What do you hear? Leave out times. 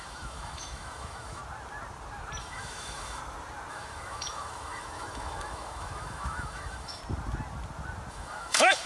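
A flock of geese honking continuously, with wind rumbling on the microphone.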